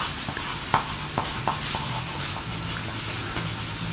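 Pencil writing on paper: faint, irregular scratches of the lead as words are written out.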